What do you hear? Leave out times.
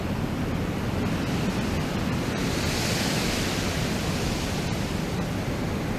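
Wind blowing steadily, a dense low rumbling noise.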